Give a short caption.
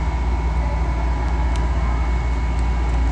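Steady low rumble of a car's running engine and cabin noise, with a few sharp clicks and paper crinkles from the fast-food wrappers and bag being handled.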